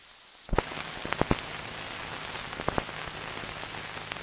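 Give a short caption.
Crackle and hiss of an old film soundtrack.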